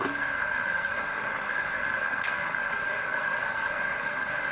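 Steady background hiss with a faint, even high hum in a small room, broken by one short click about two and a half seconds in.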